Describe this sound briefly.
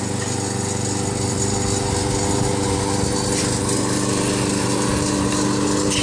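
Petrol walk-behind lawn mower engine running steadily, growing louder as it comes closer.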